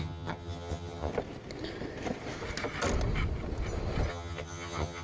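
Scattered small metal clicks and handling noises as needle-nose pliers work a spinnerbait's hook out of a fish's mouth, with one louder knock about two and a half seconds in.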